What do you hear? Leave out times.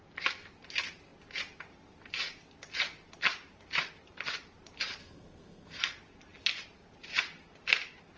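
Hand pepper grinder grinding black peppercorns.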